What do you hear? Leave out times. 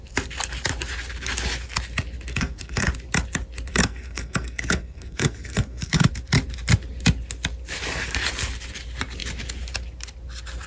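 Knife cutting and picking through the old stitching of a leather boot upper on a metal shoe stand: a run of short, irregular scratches and snaps as threads break and the canvas lining pulls away.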